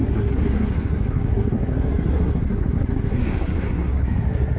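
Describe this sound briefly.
Suzuki V-Strom motorcycle engine running steadily at low revs, with a rapid, even pulse of firing strokes, as the bike rolls off slowly.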